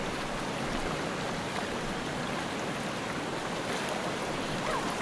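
Swift river current rushing steadily.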